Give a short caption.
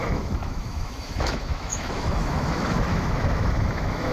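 Strong wind buffeting the camera microphone, a dense low rumble, over the noise of a mountain bike rolling fast down a dirt trail.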